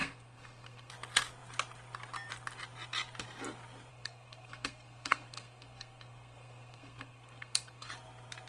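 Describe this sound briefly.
Scattered plastic clicks and snaps as a Dish Network remote control's plastic case is handled and pried apart.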